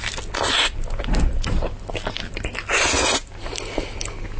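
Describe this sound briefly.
Musang King durian being eaten: chewing and sticky, wet mouth sounds with many sharp clicks, while the soft pulp is pulled apart in gloved hands.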